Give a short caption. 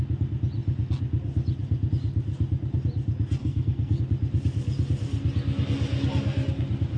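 A small engine running steadily with a fast, even putter.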